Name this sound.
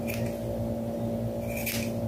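scissors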